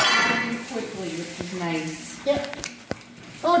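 Cattle mooing: a loud call just after the start, then a lower, wavering one around two seconds in. A few light clinks come from the chains on a plastic calf sled.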